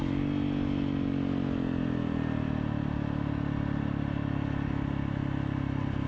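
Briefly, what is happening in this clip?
A single-cylinder four-stroke dirt bike engine runs loud and steady on the trail. It revs up.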